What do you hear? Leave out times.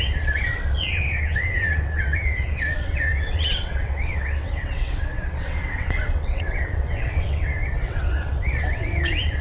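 Several birds chirping and calling in a dense, overlapping chatter of short slurred whistled notes, over a steady low rumble.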